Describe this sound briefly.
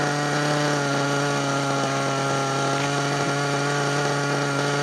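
Kyosho Mad Armour RC monster truck's small engine buzzing at a steady high pitch.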